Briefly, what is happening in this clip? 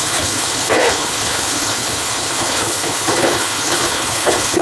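Potato sticks deep-frying in hot oil in a metal kadhai, a steady sizzle.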